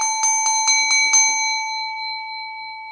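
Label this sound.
bell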